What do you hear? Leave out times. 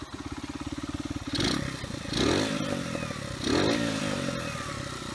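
Sinnis Apache 125's 125cc single-cylinder four-stroke engine idling steadily through a Lextek aftermarket silencer with its baffle removed.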